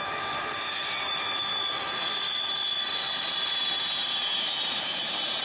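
Delta Boeing 777's twin jet engines running close by as it comes in low over the runway to land: a steady rush with a high whine that sags slightly in pitch.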